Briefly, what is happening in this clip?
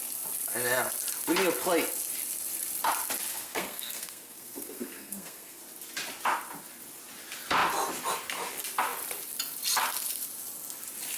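Perch fillets sizzling in butter in a nonstick frying pan on a gas burner. A metal utensil now and then scrapes and taps against the pan as the fillets are turned, giving short clicks over the steady hiss.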